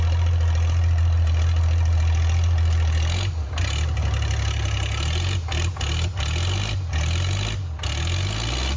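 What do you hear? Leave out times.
ZIL-157 6x6 truck's inline-six petrol engine running loud and steady as the truck crawls off-road.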